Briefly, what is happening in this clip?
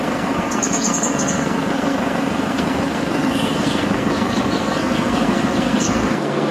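Outdoor street sound dominated by vehicle engines running.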